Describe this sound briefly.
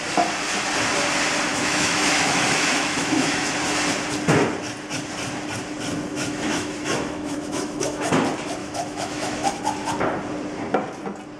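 A slicing-knife blade scraping the scales off a whole salmon. It starts as a continuous rasping.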